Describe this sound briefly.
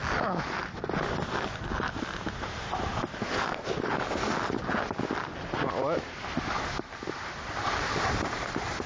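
Footsteps crunching through a thin layer of snow on rough grass while walking with the camera, with a constant rushing noise underneath.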